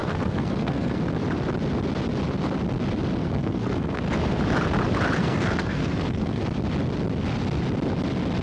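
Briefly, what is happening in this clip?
Strong, gusty hurricane wind buffeting the camcorder's microphone, with surf breaking on the beach underneath.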